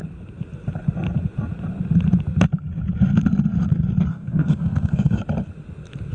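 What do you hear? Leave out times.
Muffled underwater rumble and gurgling of river water moving around a submerged camera, with scattered knocks.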